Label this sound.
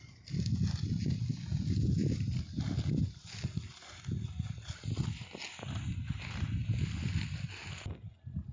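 sickle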